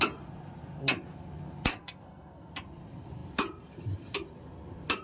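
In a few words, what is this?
hammer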